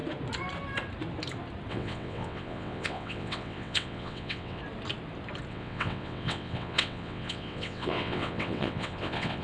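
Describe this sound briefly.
A man eating rice and curry with his hand: close-up chewing and wet mouth sounds made of many small irregular clicks, along with the squish of rice being mixed with curry on a steel plate.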